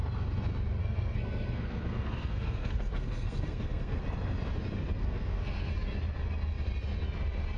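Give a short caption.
Freight train of covered hopper cars rolling past close by: a steady, loud, low rolling sound of steel wheels on the rails.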